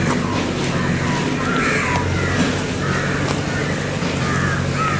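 Crows cawing repeatedly, harsh short calls every second or so, over a steady low hum.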